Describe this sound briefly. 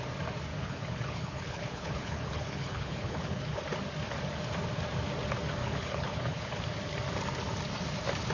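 A small vehicle driving along a dirt road: a steady low rumble of motor and tyres, with a faint steady hum.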